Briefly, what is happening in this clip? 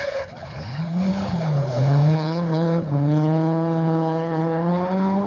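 Rally car engines revving hard through a tight junction: the pitch climbs and drops again and again with each gear change, lift and braking.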